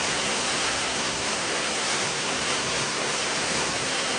La cascade dans la grotte des Buttes Chaumont
14 mètres de large.
20 mètres de haut.
Décorée de stalactites dont les plus grandes atteignent 8 mètres.
Paris, France, 6 July 2009